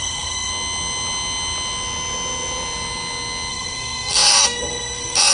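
Electric chainsaw sharpener's grinding-wheel motor running with a steady high whine. About four seconds in, the wheel is pulled down onto a chain cutter for a brief loud burst of grinding, and a second grind starts at the very end.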